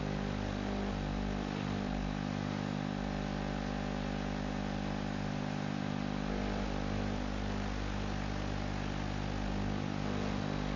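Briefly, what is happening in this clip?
Steady electrical buzz of unchanging pitch, several fixed tones under an even hiss, with no rise or fall over the whole stretch: noise on the audio track of an FPV drone's video-receiver recording rather than the sound of the motors.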